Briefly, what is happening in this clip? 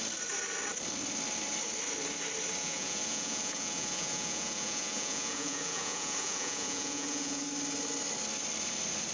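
Bandsaw running steadily while a small piece of yew is fed by hand into the blade to cut a curved shape, with the tone of the cut coming and going as the wood meets the blade.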